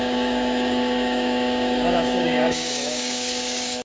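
Air compressor running with a steady hum, joined about two-thirds of the way through by a sudden loud hiss of air, before the sound cuts off abruptly.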